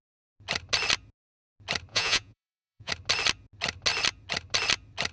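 SLR camera shutter firing again and again, each shot a quick double click of mirror and shutter. The shots come about once a second at first, then about twice as fast from a little past halfway.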